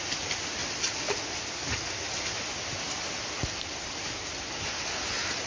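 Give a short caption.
Steady rain falling on a flooded, muddy yard: an even hiss with a few small ticks of drops.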